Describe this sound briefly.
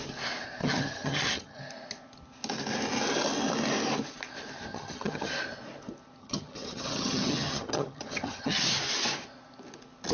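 Utility knife cutting through packing tape and cardboard on a shipping box, with scraping, tearing and rustling of the cardboard and scattered clicks and knocks as the box is handled and its flaps are opened.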